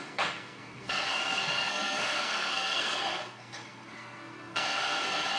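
Espresso grinder running in two bursts of a couple of seconds each, grinding coffee into a portafilter, after a couple of sharp knocks.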